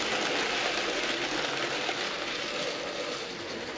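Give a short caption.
Scale model train running on the layout's track.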